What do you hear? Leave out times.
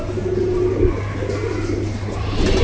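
Domestic pigeons cooing, one low coo after another.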